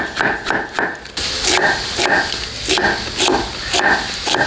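A broad-bladed kitchen knife shredding cabbage on a wooden chopping board: sharp knocks of the blade on the wood, about two a second, with a brief pause about a second in.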